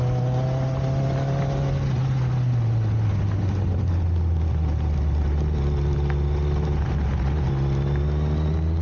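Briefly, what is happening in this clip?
Motorcycle engine running under way, its pitch rising and falling as the rider opens and closes the throttle, over a steady rush of noise.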